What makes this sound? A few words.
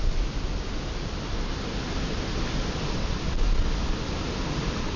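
wind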